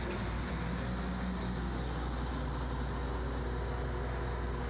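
Diesel engine of a truck-mounted hydraulic crane running steadily with a constant low hum.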